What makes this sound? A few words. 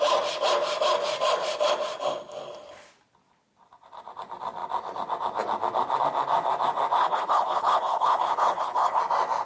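hand saw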